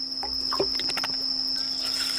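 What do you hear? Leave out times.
A steady high-pitched trill of night insects runs throughout, with clicks and clinks of metal camp cookware being handled.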